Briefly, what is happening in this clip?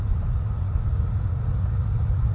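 Steady low hum of an engine or motor running, unchanging throughout.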